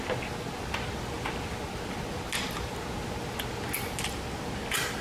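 Eating sounds while barbecue chicken is eaten by hand: a handful of faint, sharp clicks, the clearest about two and a half, four and five seconds in.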